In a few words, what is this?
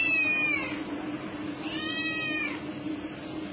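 cat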